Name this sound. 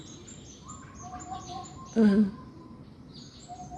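hoopoe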